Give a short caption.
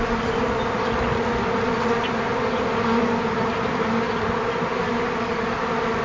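Honeybees buzzing steadily around the entrance of a newly stocked hive: a continuous, even hum with overtones from many bees in flight.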